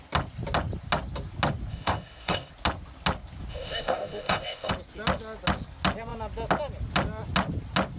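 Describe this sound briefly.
A hammer driving nails into wooden boards.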